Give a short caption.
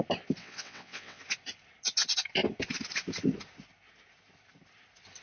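Oily metal parts of a 1930s Cutawl rotary jigsaw being handled and wiped with a shop rag on a wooden workbench: irregular rubbing and scraping, with a few short knocks as parts are moved or set down.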